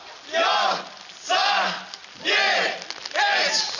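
A group of men in a naked-pilgrimage (hadaka-mairi) procession shouting a short call together, about once a second, four times in a row.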